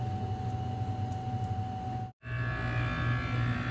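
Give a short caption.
Walk-in cooler refrigeration equipment running, fan motors among it: a loud steady machine hum with a constant whine on top.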